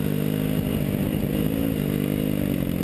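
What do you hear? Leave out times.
KTM 350 SX-F four-stroke single-cylinder dirt bike engine being ridden hard around a motocross track, held on the throttle with a steady pitch.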